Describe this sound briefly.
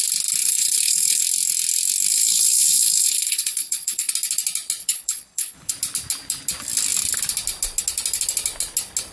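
Mountain bike rear freehub clicking as the wheel spins freely.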